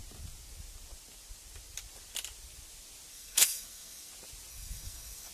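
A single shotgun shot firing a Gualandi slug, a sharp crack about three and a half seconds in with a short tail after it. A few faint clicks come before it.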